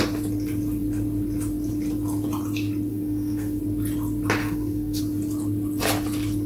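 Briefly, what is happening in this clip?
Close-miked eating of fried chicken: wet mouth and chewing noises with scattered small clicks and smacks. All of it sits over a steady low hum, which is the loudest thing throughout.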